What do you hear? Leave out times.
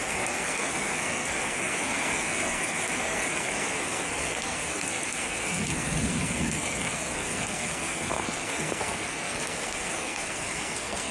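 Heavy monsoon rain pouring steadily: a constant, even hiss of rainfall.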